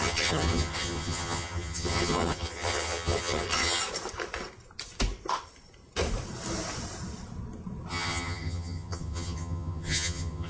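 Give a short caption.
A string of handling noises: rustling from a plastic bag being handled, with knocks and thuds in between.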